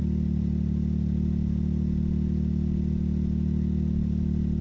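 Can-Am Maverick X3 Turbo's turbocharged three-cylinder engine idling steadily at about 1500 rpm, heard from inside the cab.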